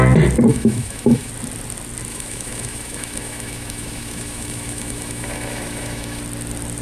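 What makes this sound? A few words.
hum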